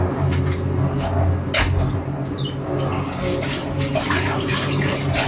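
Pot of chicken tinola broth bubbling on a gas burner: a run of small crackling pops over a steady low hum, with one sharp click about one and a half seconds in.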